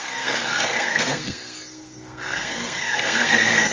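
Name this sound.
power drill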